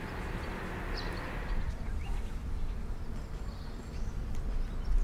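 Wind buffeting the microphone outdoors as an uneven low rumble that grows louder about two seconds in, with a few faint bird chirps above it.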